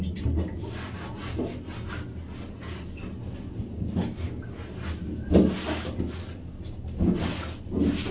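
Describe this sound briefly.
Water dripping through a plastic drain pipe from the floor above, heard as irregular taps and clicks over a low hum, with a few louder thuds.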